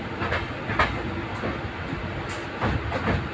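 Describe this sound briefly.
Passenger train running, heard from inside the coach.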